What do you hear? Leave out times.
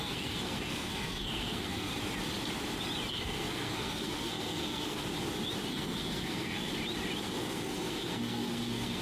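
Many short, high bird chirps scattered throughout, over a steady low outdoor background rumble.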